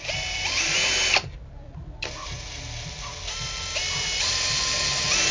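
Handheld power drill run in two bursts, a short one of about a second and then a longer one of about three seconds, its motor whine stepping up in pitch as it speeds up. The bit is spotting a hole into the aluminium carriage through the limit switch's mounting hole.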